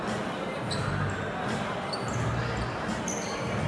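A basketball being dribbled on a hardwood indoor court, with a few short high squeaks, over a low, steady murmur from the crowd in the hall.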